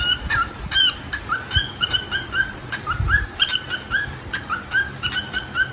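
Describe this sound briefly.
Grey cockatiel singing.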